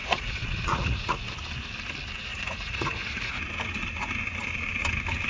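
Outdoor ambience: a steady high-pitched drone with scattered short faint chirps and clicks over a low rumble.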